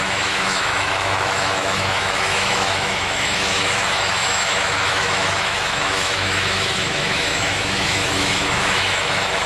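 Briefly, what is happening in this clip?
AgustaWestland AW139 air ambulance helicopter running on the ground with its rotors turning: a steady rotor thrum over the whine of its twin turbine engines.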